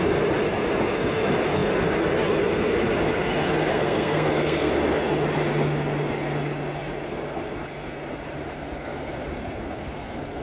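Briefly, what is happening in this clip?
Victorian Railways R class steam locomotive R761 and its train of carriages passing close by on the rails.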